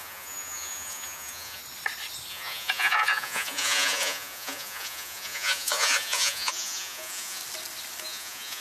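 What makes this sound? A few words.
knife chopping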